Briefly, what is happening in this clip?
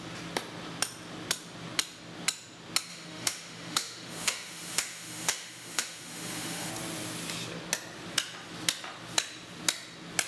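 Meat cleaver chopping through a goat carcass's rib bones on a cutting board.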